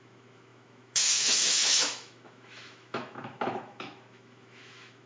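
Compressed air blowing in short blasts: one loud blast of about a second begins sharply a little over a second in, then several short puffs follow, and a faint one comes near the end.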